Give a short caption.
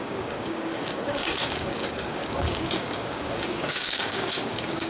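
Small plastic clicks and rattles from a baby play gym's hanging toys and their plastic rings as they are batted and swing.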